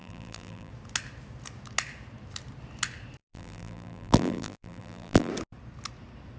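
Latex balloons bursting as a butane utility lighter's flame is held to them: two loud pops about a second apart past the middle. Before them, a run of small sharp clicks from the lighter's igniter.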